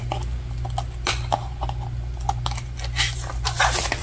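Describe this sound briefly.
Hands handling a thick cardboard lift-the-flap board book: a few light taps and clicks.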